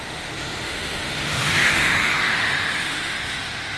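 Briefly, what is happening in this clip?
A car passing along a slushy, snow-covered street.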